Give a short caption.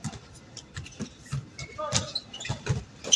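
Pickup basketball play: sneakers squeaking in short high chirps on the court and a basketball bouncing in irregular thuds.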